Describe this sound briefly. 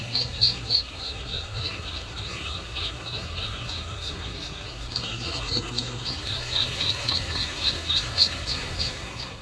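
Newly hatched chicks peeping.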